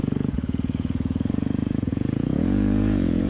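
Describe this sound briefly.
Four-stroke single-cylinder enduro motorcycle engine on the move, its pitch rising and falling as the throttle is worked on a slow, leaf-covered forest trail.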